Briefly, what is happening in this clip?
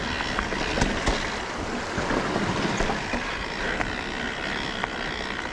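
Mountain bike riding down a rough trail: tyres rolling over dirt and rocks, and the bike rattling and knocking over bumps. Wind rumbles on the camera microphone throughout.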